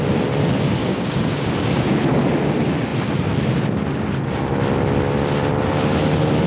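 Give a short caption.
Trail motorcycle engine running on the road, its pitch rising and falling repeatedly with the throttle, over a steady rush of wind and road noise.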